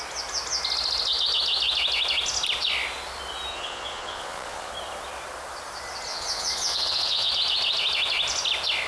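A songbird singing two phrases about six seconds apart, each a fast run of repeated high notes lasting about two and a half seconds and ending in a quick flourish, over a steady low outdoor hiss.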